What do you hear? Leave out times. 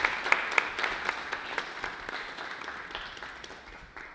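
A small audience applauding, with many individual claps standing out.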